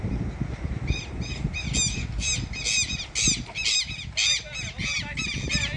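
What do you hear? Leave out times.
Steady low rumble of wind and movement on a microphone carried by a rider on a mule herding calves through a dirt corral.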